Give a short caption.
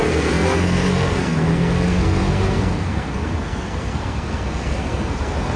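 City street traffic.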